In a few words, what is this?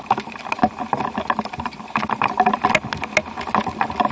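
rain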